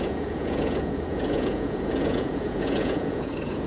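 Train running along the track: a steady rumble with a light clatter repeating roughly every half second.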